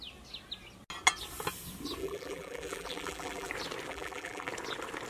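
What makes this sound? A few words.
boiling pot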